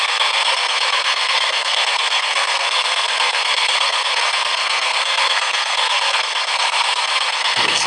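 Spirit box scanning through radio frequencies, giving a steady hiss of radio static, with a short snatch of voice-like sound near the end.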